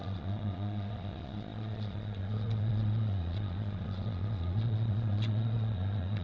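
Automatic transmission fluid pouring out of the Allison 1000 pan's drain hole into a drain pan, over a steady low hum; the sound grows louder about two and a half seconds in.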